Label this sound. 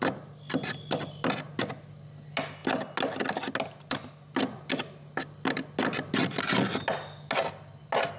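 frost scraping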